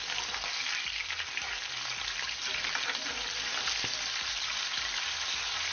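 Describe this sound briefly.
Whole fish frying in hot oil in a skillet: a steady sizzle with scattered small crackles and pops.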